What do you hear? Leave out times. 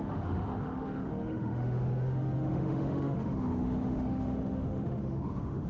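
Police cruiser's siren on a slow wail, heard from inside the pursuing car.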